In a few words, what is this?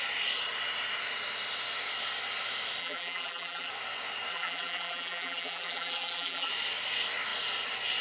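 hair dryer brush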